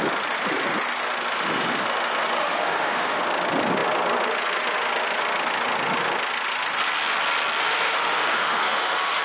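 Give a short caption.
Laser 70 four-stroke glow engine of a radio-controlled scale FW 190 model in flight.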